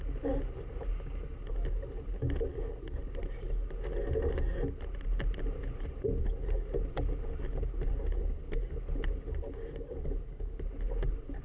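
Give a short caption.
Wind buffeting the microphone and choppy water slapping against the hull of a boat riding at a mooring, with irregular knocks.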